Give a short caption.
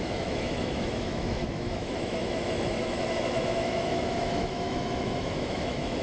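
Yamaha FZR600R's inline-four engine running under way, heard through heavy wind and road noise on the on-board microphone.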